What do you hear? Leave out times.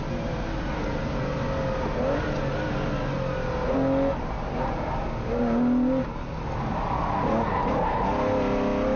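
Classic Porsche 911's air-cooled flat-six heard from inside the cabin, accelerating hard. The engine note climbs in pitch through each gear and drops at every upshift, several times over.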